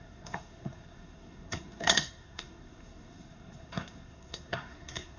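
Handling of cardstock pieces and a roll of double-sided tape on a cutting mat: scattered clicks and taps, with a short rustle about two seconds in.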